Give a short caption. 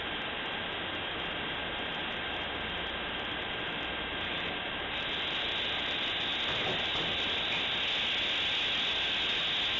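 Cincinnati Maxim 630 horizontal machining center running, a steady mechanical whine with a constant high tone over a loud hum.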